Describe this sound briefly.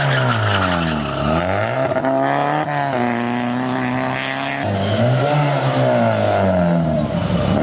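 Rally car engine revving hard, its pitch climbing through each gear and dropping sharply at the shifts and at lifts for corners, over and over as the car is driven flat out.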